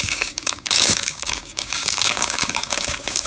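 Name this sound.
card pack wrapper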